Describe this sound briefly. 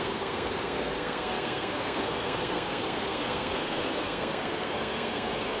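Mountain stream rushing over boulders and small cascades.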